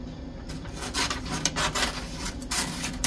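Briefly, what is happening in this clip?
Scissors cutting wrapping paper.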